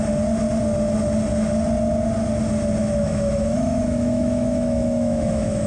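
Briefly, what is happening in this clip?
FPV racing quadcopter's four T-Motor Velox V2 2207 1750 KV brushless motors spinning Ethix S3 props, recorded onboard: a steady high motor whine at near-constant throttle, its pitch rising and dipping slightly, over a rough low rumble.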